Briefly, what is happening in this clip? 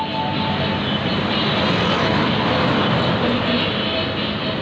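Steady mechanical drone of running machinery, even throughout with no distinct knocks or tones.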